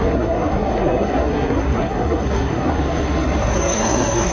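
Tram running along the line, heard from inside the car: a steady rumble of wheels and running gear. A thin, steady high whine sets in near the end.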